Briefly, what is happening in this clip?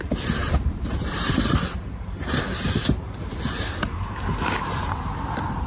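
Utility knife slicing through packing tape on a cardboard box.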